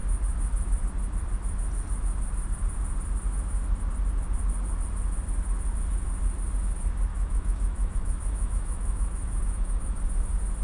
Escher Str., Nippes, Köln - near train underpass, between the tracks, night ambience
Köln Nippes, small road between the tracks, night ambience /w crickets, trains
(Sony PCM D50, Primo EM172)